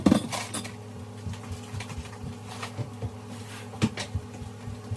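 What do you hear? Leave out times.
Wooden spoon knocking and scraping against a stainless steel frying pan as ground beef is stirred, with scattered clicks throughout over light sizzling. A steady low hum runs underneath.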